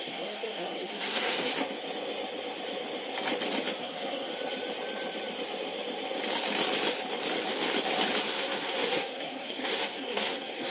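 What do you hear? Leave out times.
Homemade corn sheller, a wheel driven by a repurposed ceiling-fan motor, running steadily as a dried corn cob is pressed against it. The kernels are stripped off with a rapid, irregular clatter of clicks over the motor's hum.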